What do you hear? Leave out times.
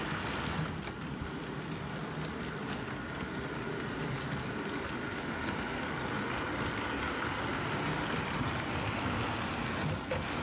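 HO scale model train running along the layout track: a steady rattle of wheels on rail with a faint steady whine.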